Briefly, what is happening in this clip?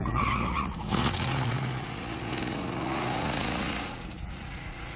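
A rally car's engine revving hard as it accelerates past at speed, its pitch climbing and falling through the gears.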